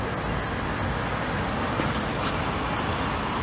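Steady low rumble of a train approaching in the distance, mixed with outdoor background noise, with a short sharp click near the end.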